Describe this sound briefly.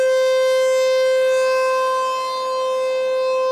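ASC T-128 rotating outdoor warning siren sounding a steady, unbroken tone that holds one pitch rather than wailing.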